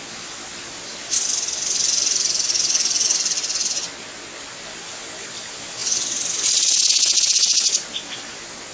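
Two high-pitched rasping buzzes, about two and a half and two seconds long. The second is louder and pulses in a fast rattle.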